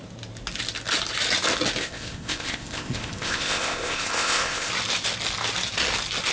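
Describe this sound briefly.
Foil trading-card packs crinkling and tearing as they are ripped open by hand, in a string of irregular bursts.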